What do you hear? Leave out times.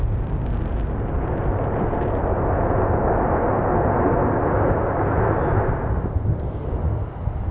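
Rocket engine of a SpaceX reusable test rocket firing at liftoff, played from a video over a hall's loudspeakers.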